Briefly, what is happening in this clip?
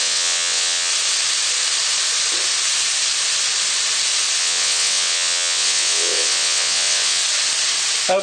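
Stir-fry vegetables sizzling in a hot frying pan over a gas flame: a steady, even hiss.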